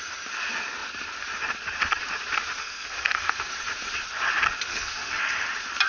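Kona Wo fat bike being ridden over snow: the wide tyres roll through the snow with a steady noise, and scattered sharp clicks and knocks come from the bike jolting over bumps.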